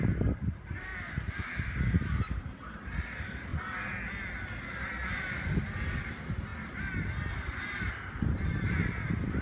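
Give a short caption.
Many birds calling at once from the treetops, short wavering calls repeating and overlapping without pause.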